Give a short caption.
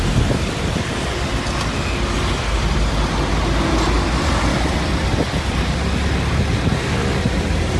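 Car driving along a road: steady road and engine noise with wind rumbling on the microphone.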